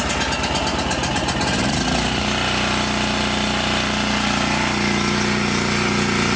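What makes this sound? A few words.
generator engine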